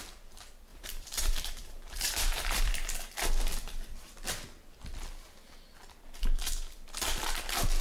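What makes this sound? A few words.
foil wrapper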